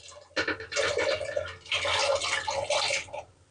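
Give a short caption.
Soaked fava beans poured from a bowl into water in an aluminium pressure cooker: splashing and plopping in four or five pours with short pauses between.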